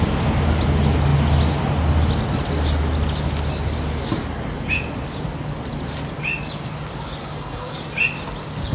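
Outdoor background noise with a low, steady hum through the first few seconds, then three short, high chirps from a small bird spread across the second half.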